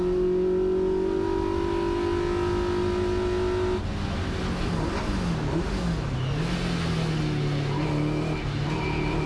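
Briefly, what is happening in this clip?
Vauxhall Firenza special saloon race car's engine at racing revs, heard from inside the cabin: the pitch climbs under acceleration.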